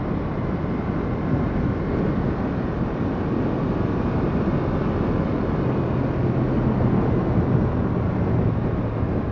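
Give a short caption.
A 2007 Ducati 695 Monster's air-cooled V-twin running at a steady cruise, mixed with a steady rush of wind and road noise, as picked up by the rider's hands-free headset microphone.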